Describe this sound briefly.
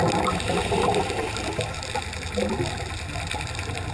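Scuba diver's breathing heard underwater.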